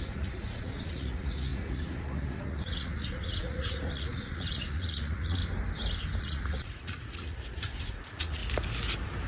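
A bird chirping: short high chirps repeated about twice a second, with a brief burst of high hiss and clicks about seven and a half seconds in.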